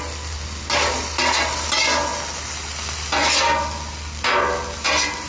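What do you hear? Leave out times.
Metal spatulas scraping and clacking on a flat top griddle at irregular intervals as diced steak and vegetables are pushed together and mixed, over a steady sizzle from the low heat.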